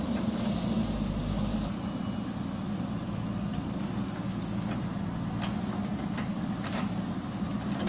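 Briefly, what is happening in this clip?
JCB backhoe loader's diesel engine running steadily while the backhoe bucket digs into stony soil.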